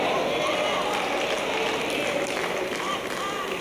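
A quiet pause in the preaching: the room tone of a church sanctuary with a few faint voices from the congregation.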